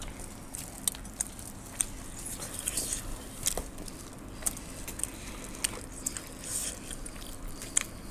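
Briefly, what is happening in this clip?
Close-up eating sounds: people chewing and crunching puffed rice (murmura) and fried snacks, with many short wet mouth clicks and smacks.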